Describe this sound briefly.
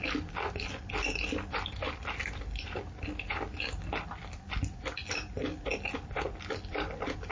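Close-miked chewing of a soft mouthful of white rice and salted pollock roe.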